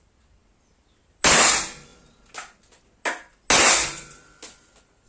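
Two shots from an LTL Alfa 1.50 .50-calibre gas-powered defence pistol firing steel balls, about two seconds apart, each a sharp crack with a short ringing tail. Lighter clicks follow the shots.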